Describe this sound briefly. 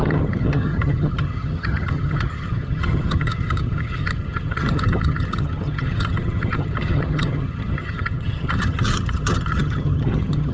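Bicycle ride heard from the bike: a steady low rumble of wind buffeting the microphone and the rolling bike, with scattered light clicks and rattles.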